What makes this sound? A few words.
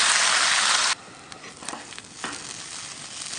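frying food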